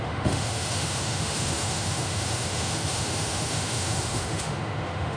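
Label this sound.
hiss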